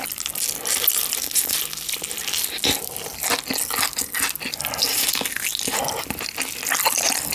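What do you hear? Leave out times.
Close-miked eating sounds of spicy sauce-glazed fried chicken and rice.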